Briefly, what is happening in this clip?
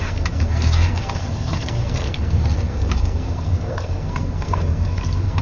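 Doberman chewing a piece of raw meat on a tile floor: wet chewing with irregular sharp cracks, over a low steady rumble.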